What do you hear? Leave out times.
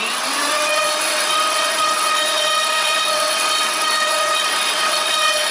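Bosch plunge router running with a steady high whine of several tones, its bit cutting out damaged particle board.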